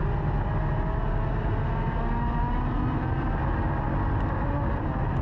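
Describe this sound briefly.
Dirt-track race car engine at racing speed, heard from inside the car.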